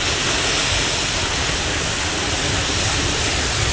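Steamboat Geyser erupting: a steady rushing of water and steam with a strong low rumble underneath.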